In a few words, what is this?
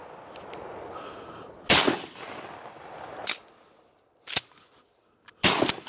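shotgun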